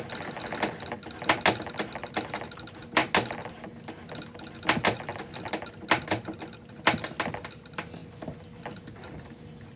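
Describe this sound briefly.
A thread tap cutting into the drilled pin hole of a maple cue handle.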